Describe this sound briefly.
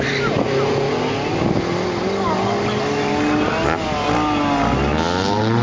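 An autocross car's engine revving hard on the course.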